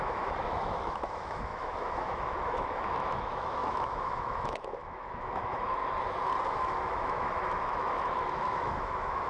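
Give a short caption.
Steady wind and road noise of a bicycle ride in traffic.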